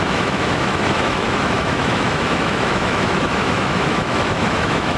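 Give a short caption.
Steady rush of wind and propeller noise picked up by the onboard camera of an FPV Raptor model plane in flight.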